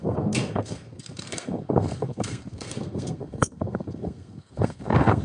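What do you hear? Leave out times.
Hand tools working a sheet-metal standing-seam roof panel.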